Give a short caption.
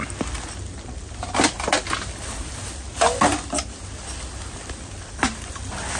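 Footsteps crunching in frozen snow: about six sharp, irregular crunches and clicks over a faint background hiss.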